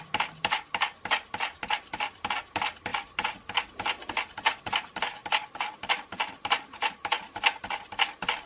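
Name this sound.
toy gear mechanism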